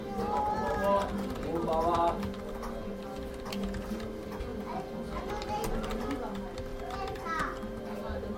varanasi: internet cafe - at the mona lisa cafe
a recording of the mona lisa cafe on the bengali tola - varanasi, march 2008
uttar pradesh, india